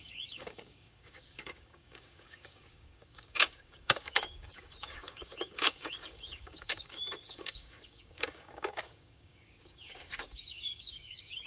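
Small birds chirping repeatedly in the background, with handling noise from paper and cardboard packaging: a series of sharp clicks and rustles from about three and a half to nine and a half seconds in, the loudest two close together at the start of that run.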